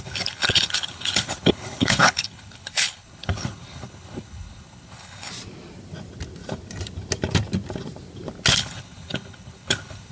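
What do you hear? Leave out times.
Plastic parts of a Transformers Siege Ultra Magnus action figure clicking, snapping and scraping as it is handled and pulled apart by hand.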